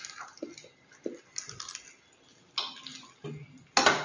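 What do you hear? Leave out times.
Hand squeezing and mixing a sticky dough of mashed ripe plantain, rice flour and jaggery syrup in a steel bowl: irregular soft, wet squishing sounds.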